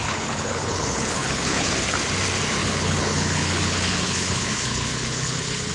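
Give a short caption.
Street ambience with a motor vehicle's engine running nearby over road-traffic noise.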